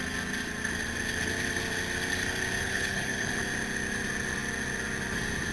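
Mini dune buggy's engine running steadily as the buggy drives along a gravel trail, heard from on board, with a steady high whine over it.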